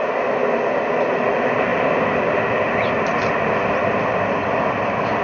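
Distant four-engine turboprop of a KC-130 tanker running on the runway: a steady, even drone of propellers and engines.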